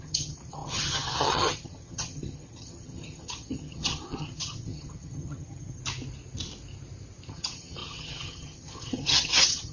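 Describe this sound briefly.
Close-up eating sounds of a rice meal eaten by hand: scattered wet clicks and smacks of hand-mixing and chewing.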